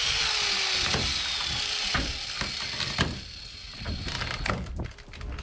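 A power tool spinning down as it is switched off, then irregular knocks and thuds of rotten boat-transom wood being broken out by hand.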